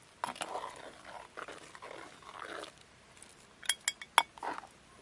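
Steel ladle stirring dal dhokli in a clay pot, with irregular scraping and sloshing. About three and a half seconds in comes a quick run of four sharp, ringing metallic clinks of the ladle.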